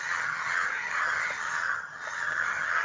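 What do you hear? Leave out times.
A large flock of crows cawing without a break, many harsh calls overlapping at once. This is the alarm-calling crows raise when they gather over a fallen, injured crow.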